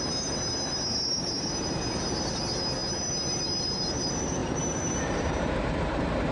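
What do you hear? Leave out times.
English Electric Dg class diesel-electric locomotive running slowly as it is turned.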